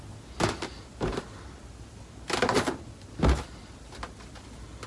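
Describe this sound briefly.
A few short scuffs and rubs from an inflated latex balloon being handled and turned in the hands.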